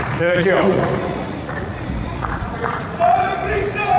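Tennis ball struck by racquets during a rally on a hard court: a sharp hit at the start, then fainter hits and bounces about two and three seconds in, with short high-pitched squeaks between them.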